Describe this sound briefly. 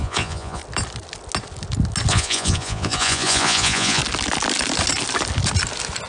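Small hand adze striking rock.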